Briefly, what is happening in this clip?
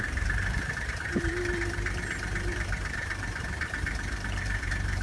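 Steady low rumble of an idling vehicle engine.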